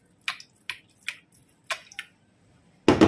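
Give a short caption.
Seasoning shakers and jars clicking and knocking while spices are shaken into a pot of minced meat.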